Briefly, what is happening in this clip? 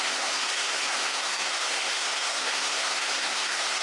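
A small waterfall of thin strands over a rock face, splashing steadily into a pool.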